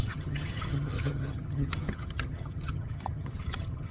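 People eating with their hands, chewing and smacking, with scattered small clicks from handling food and a sharper knock about two seconds in, over a low steady rumble.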